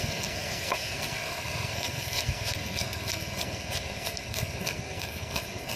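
A cleaver chopping garlic on a thick round wooden chopping block: a steady run of short knocks of the blade on the wood, about three a second, with one louder knock about a second in.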